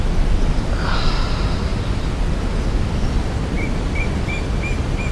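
Steady low outdoor background noise, with a brief rustle about half a second in. Near the end there are five short bird chirps, evenly spaced about three a second.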